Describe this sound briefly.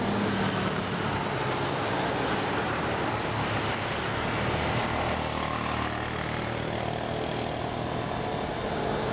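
Airbus A320 jet engines (IAE V2500) running as the airliner lands and rolls out on the runway.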